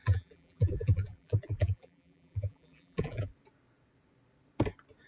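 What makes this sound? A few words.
keyboard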